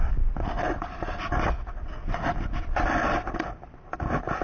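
Irregular scraping and rustling with a few sharp knocks against an aluminum jon boat as a trotline is handled over its side.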